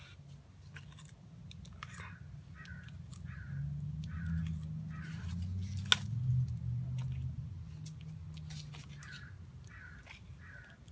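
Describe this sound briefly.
Sulcata tortoise chewing raw carrot pieces, with sharp irregular crunches as its beak snaps through them.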